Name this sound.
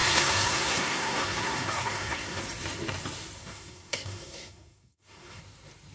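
water pouring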